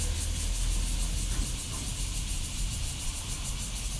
Fugang - Abandoned factory
Hot noon, Cicadas, Distant sound of thunder, The sound of the train traveling through, Sony PCM D50+ Soundman OKM II